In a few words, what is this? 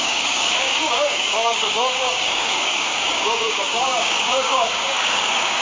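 pressure washer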